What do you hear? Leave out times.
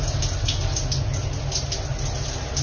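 Shower water running and splashing over a wet baby monkey as it is washed by hand in a tiled shower, with many small irregular splashes.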